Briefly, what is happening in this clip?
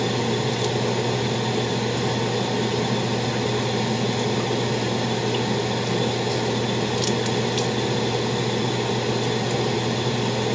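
Steady machine hum with a low drone, like a kitchen appliance or fan running.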